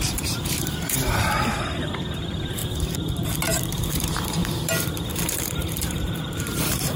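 A few sharp clinks and taps of camp cookware, plates and a portable gas stove being handled, over a steady low rumble of wind on the microphone.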